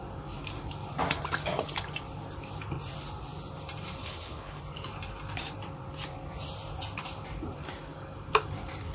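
Soup stock boiling in a metal pot: steady bubbling with scattered small pops and clicks.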